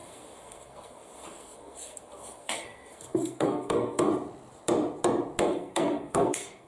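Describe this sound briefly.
Short-handled sledgehammer striking the boards of a wooden lumber frame. Two single knocks come first.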